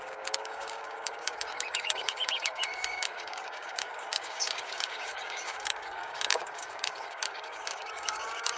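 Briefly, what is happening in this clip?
Welded wire mesh clicking and rattling as it is handled by hand: many irregular sharp metal clicks.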